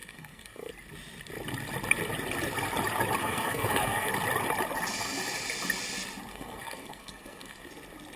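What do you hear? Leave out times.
Scuba regulator breathing heard underwater.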